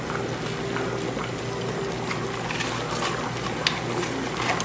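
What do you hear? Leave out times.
Vegetable soup bubbling in a pot on a gas stove, a steady watery simmer with scattered light clinks and knocks of a utensil and pot.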